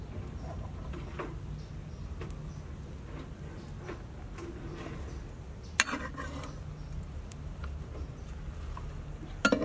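A metal spatula clanks once against a frying pan about five and a half seconds in, then scrapes and knocks in the pan near the end as it folds an egg-fried sandwich over. A faint steady low hum runs underneath.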